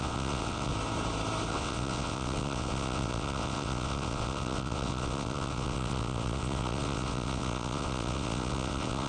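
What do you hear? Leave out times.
Kawasaki W800 Cafe's air-cooled 360° vertical twin running under way, heard close up from on the bike.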